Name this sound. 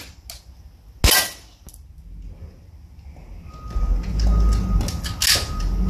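airsoft pistol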